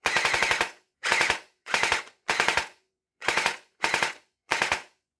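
Hydro Strike Pulsar Pro gel blaster's motorized gearbox cycling in seven short bursts, each a fast run of piston strokes. The gearbox is being test-fired while the motor is backed off to set the pinion-to-bevel-gear mesh; a motor or gear whine means the motor sits too far forward.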